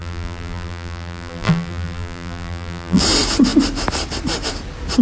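A metal fork clicks once against a ceramic plate a little under one and a half seconds in, knocked by a cat's paw. From about two and a half seconds in come stifled, breathy snorts and wheezes of muffled laughter close to the microphone, with another sharp click near the end, over a low room hum.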